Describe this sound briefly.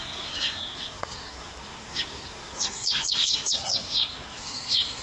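Small songbirds calling.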